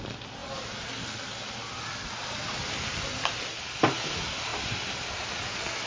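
Chopped vegetables sizzling in a hot nonstick wok as soy sauce is poured in; the hiss swells about half a second in and then holds steady. Two sharp clicks come near the middle.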